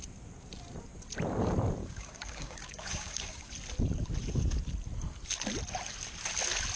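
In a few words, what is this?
wind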